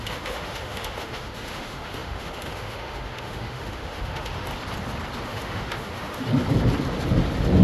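Steady heavy rain falling, with a low rumble of thunder building near the end.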